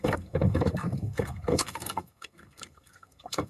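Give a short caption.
A man eating grilled fish with his fingers: chewing with his mouth open, lip smacks, and small irregular clicks as he tears the flesh apart.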